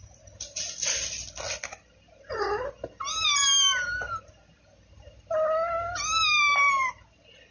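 Kittens meowing: three high-pitched calls that fall in pitch, the last a long one about five and a half seconds in. Before them come two bursts of scratchy rustling, as claws grip the fleece cat house.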